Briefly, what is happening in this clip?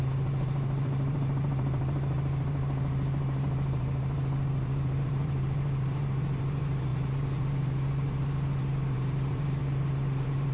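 Helicopter in flight: a loud, steady drone with a strong low hum.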